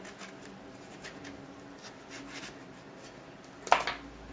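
Kitchen knife cutting raw pumpkin on a plastic cutting board: faint scraping strokes, then two sharp knocks near the end.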